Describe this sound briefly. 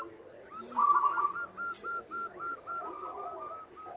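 Zebra dove (perkutut) singing.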